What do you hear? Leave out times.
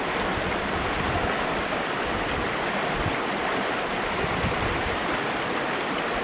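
Rocky mountain river running over boulders in shallow rapids: a steady, even rush of water.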